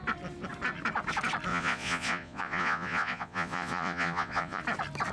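A flock of ducks quacking in quick, rasping calls, mixed with the crackle of fresh corn husks being torn off an ear by hand.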